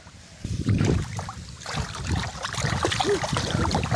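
Shallow stream water rushing and splashing close to the microphone. It comes in suddenly a little under a second in, deep and heavy at first, then settles into a steady splashy hiss.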